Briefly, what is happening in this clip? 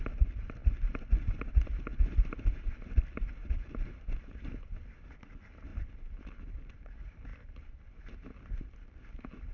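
Rapid, rhythmic thumping of a dog-mounted camera jostled by the dog's running gait.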